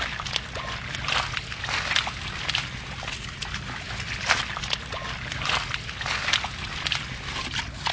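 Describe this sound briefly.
Bare feet and hands splashing and sloshing through shallow, muddy water in an irregular run of small splashes and trickles.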